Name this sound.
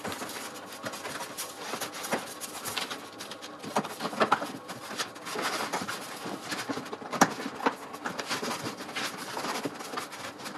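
plastic trim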